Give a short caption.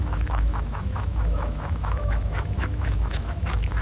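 Rabbit chewing raw carrot and cabbage.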